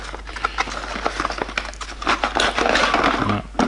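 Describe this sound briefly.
A cardboard box being opened by hand: the card scrapes and rustles as the box slides apart, with light knocks and clicks.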